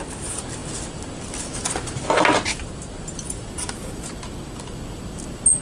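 Hard plastic RAM packaging being worked at by hand: scattered faint clicks, with one louder crinkle about two and a half seconds in.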